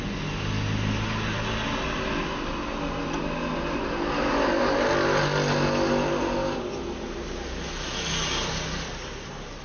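A motor vehicle's engine grows louder to a peak about halfway through, then fades away, as a vehicle passing by.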